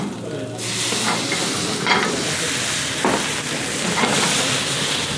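Mushrooms frying in a hot pan over a gas flame, sizzling loudly from about half a second in, with a few short knocks of the pan.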